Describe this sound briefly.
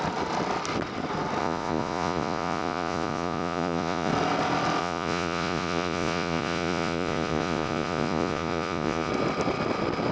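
Yamaha XV750's air-cooled V-twin engine running under way, heard from on the bike, its note rising and falling several times with throttle and gear changes, over a steady rush of riding noise.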